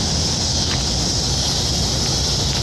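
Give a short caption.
Evening outdoor ambience: a steady high-pitched insect chorus over a continuous low rumble, with a few faint short chirps or clicks.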